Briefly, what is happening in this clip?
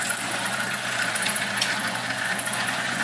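HO-scale model train running on the layout: a faint steady motor hum with the whir and rattle of the moving train.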